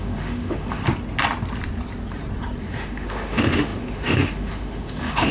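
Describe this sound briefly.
A person chewing a mouthful of crunchy breakfast cereal in milk.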